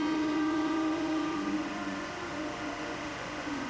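Live rock band with horns and keyboards playing a soft passage of long held notes. The top note steps down in pitch about two seconds in and again near the end.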